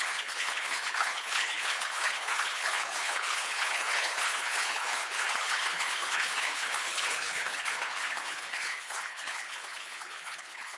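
Theatre audience applauding, a dense steady clapping that dies away near the end.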